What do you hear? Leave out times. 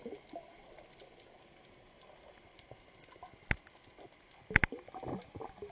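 Muffled underwater sound picked up through an action camera's waterproof housing.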